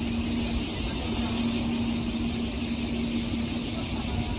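JR Shikoku 8000 series electric train pulling slowly out of the station. It makes a steady low hum with one held tone over a continuous hiss.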